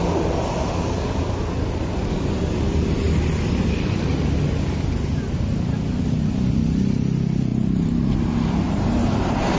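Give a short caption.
Motorcycle engine running steadily while riding in traffic, with wind and road noise on the microphone.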